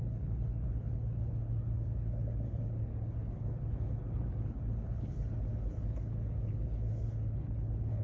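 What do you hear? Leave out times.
A steady low mechanical rumble with a constant low hum, as of an engine running, unbroken throughout.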